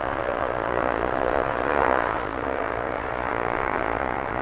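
Japan Airlines Boeing 777-300ER's GE90 jet engines during touchdown and rollout: a steady jet rush with a faint tone falling slowly in pitch. It is loudest about two seconds in.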